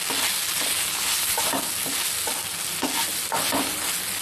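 Agathi (sesbania) greens with onion and garlic frying with a steady sizzle in a pan. A wooden spatula stirs and scrapes through them, knocking against the pan many times, most sharply a little after halfway.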